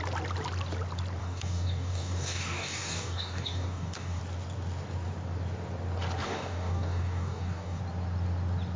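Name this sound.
kayak paddle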